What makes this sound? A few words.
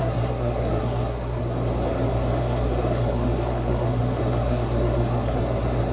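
dishwasher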